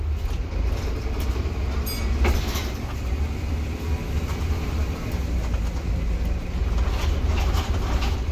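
Volvo B7TL double-decker bus heard from inside the saloon, its six-cylinder diesel running hard at speed with a steady deep rumble and road noise. A sharp knock of the body about two and a half seconds in, and light rattling near the end.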